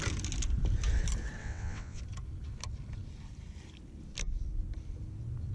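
Gusty wind rumbling on the microphone, with clicks and knocks from a baitcasting rod and reel being picked up off the boat deck and handled. One sharp click stands out a little past four seconds in.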